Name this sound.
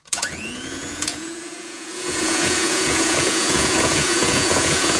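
hand mixer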